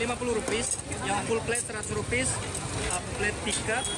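People talking close by over the steady low rumble of a crowded street, with a few sharp clicks.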